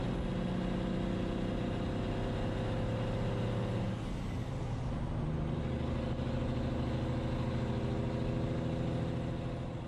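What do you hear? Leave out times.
Semi truck's diesel engine running under way, heard from inside the cab.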